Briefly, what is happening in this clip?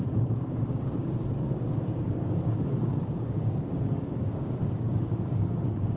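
Steady low rumble of a car travelling at motorway speed on a wet road, heard from inside the cabin: tyres running on wet tarmac, with engine noise.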